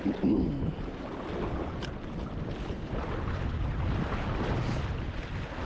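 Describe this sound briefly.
Wind buffeting the microphone over a steady rush of water below a dam.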